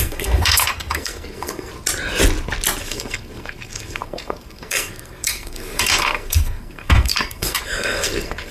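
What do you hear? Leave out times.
Close-miked eating of green orange wedges: irregular wet sucking, smacking and clicking mouth sounds as the juicy flesh is bitten and pulled off the peel.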